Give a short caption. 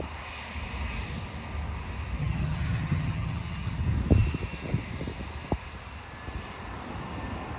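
Airbus A320-214's CFM56 turbofan engines on final approach.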